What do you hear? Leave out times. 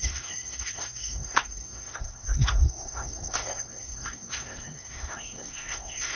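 Insects in the summer woods keep up a steady high-pitched drone, with the walker's footsteps on a dirt and grass trail as soft irregular steps.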